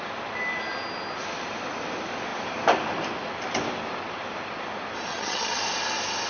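Kashima Rinkai Railway 6000-series diesel railcar standing at the platform before departure. A hiss of compressed air starts about one and a half seconds in, then come a sharp clank and a smaller one a second later, and a longer hiss begins near the end.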